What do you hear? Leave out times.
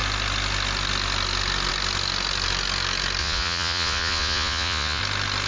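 Belarus 510 tractor's diesel engine running steadily under load while driving a wheat thresher, its low engine note beating in and out at times, under the thresher's steady rushing noise.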